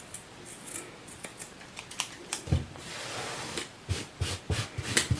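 Scissors trimming the ends of a yarn tassel: faint, quick snips, with several close together in the last second and a half.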